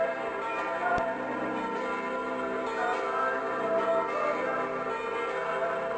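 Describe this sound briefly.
Several church bells of an Orthodox church ringing continuously together, fresh strikes overlapping the ringing of earlier ones.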